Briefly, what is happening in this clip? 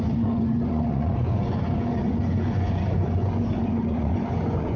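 EF64 electric locomotive hauling its train out of the platform: a continuous low rolling rumble as the locomotive and carriages move past.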